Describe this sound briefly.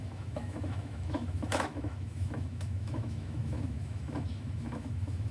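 Hand screwdriver turning screws into a washing machine motor's mounting: scattered small clicks and knocks of the tool on metal and plastic.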